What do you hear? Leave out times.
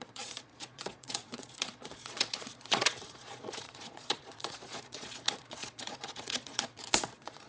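Scissors snipping through a stiff plastic clamshell blister pack, making repeated sharp snips and crackling of the plastic.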